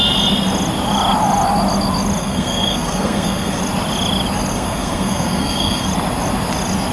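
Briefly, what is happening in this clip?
Insects chirping in a fast, steady pulse, with short bird calls now and then, over a low steady hum.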